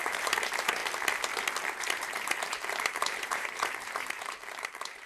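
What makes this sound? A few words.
audience applause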